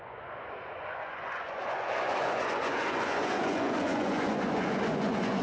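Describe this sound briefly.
Sukhoi Su-27P jet fighter's twin turbofan engines passing close.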